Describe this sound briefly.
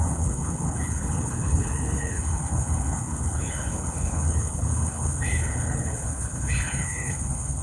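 A cat meowing repeatedly.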